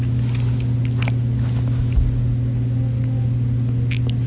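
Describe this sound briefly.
A steady low hum in the room.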